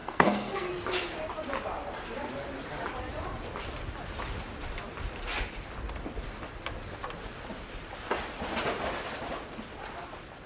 market hall, Torun Poland
sounds from the Torun market halls